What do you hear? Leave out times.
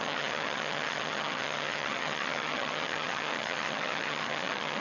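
A fast river running over rocky whitewater rapids: a steady, even rush of water.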